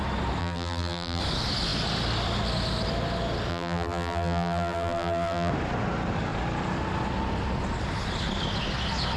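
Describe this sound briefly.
Go-kart driven on an indoor track, heard onboard.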